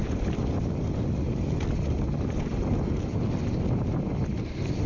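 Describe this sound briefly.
Wind buffeting the action camera's microphone as a mountain bike rolls fast down a dirt trail, mixed with the rumble of the tyres on the dirt and a few small clatters from the bike over rough ground.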